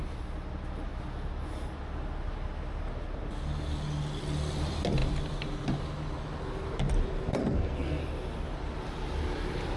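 A truck engine idling steadily, with several sharp knocks and clunks on the metal of a box truck's body as someone climbs on it.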